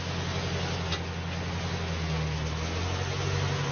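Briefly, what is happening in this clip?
A motor vehicle engine running steadily under a loud hiss.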